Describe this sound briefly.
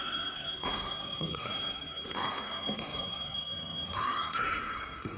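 Pickleball rally.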